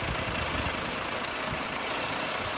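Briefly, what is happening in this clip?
Heavy truck's diesel engine idling steadily.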